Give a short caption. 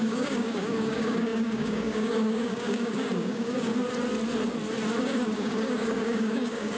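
Many honeybees buzzing together in a steady, unbroken drone: a low hum with a strong overtone above it.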